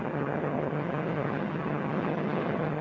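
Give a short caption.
Jet engines of a McDonnell Douglas MD-11 trijet at climb-out power just after takeoff: a loud, steady roar of engine noise that holds even throughout.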